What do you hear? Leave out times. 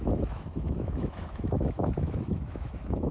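Wind buffeting the microphone in irregular gusts, a heavy low rumble that comes and goes.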